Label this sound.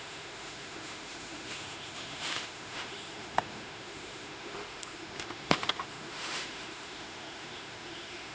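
stream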